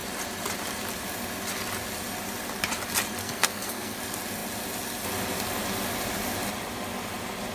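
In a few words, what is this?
kitchen fan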